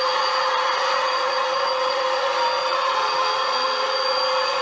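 Bagless upright vacuum cleaner running steadily: a constant motor whine with a high tone over the rush of air.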